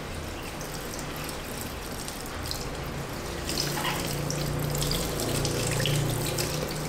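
Water from a handheld shower sprayer running over hair into a salon shampoo basin, with small drips and splashes.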